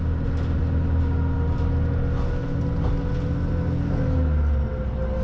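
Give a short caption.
New Flyer D40LFR diesel transit bus heard from inside the cabin, its engine pulling under load.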